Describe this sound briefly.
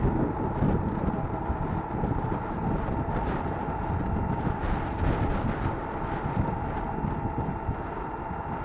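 Wind buffeting the microphone over the road noise of a moving vehicle, with a steady whine held through it.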